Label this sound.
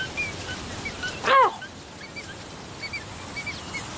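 eagle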